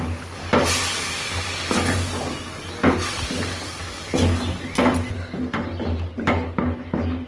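Wooden spatula stirring broccoli through a spice gravy in a wok, with knocks and scrapes against the pan about once a second. Under it a sizzling hiss from the hot pan fades out about five seconds in.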